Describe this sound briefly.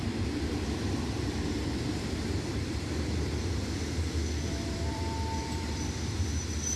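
Hitachi diesel-electric locomotive hauling a passenger train, its engine rumble and the wheels on the rails growing louder as it comes in and passes.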